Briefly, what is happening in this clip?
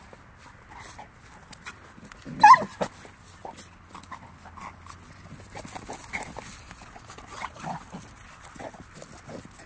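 Two dogs, a kuvasz and a brindle pup, play-fighting, sped up to double speed: scattered short dog vocalisations and scuffles.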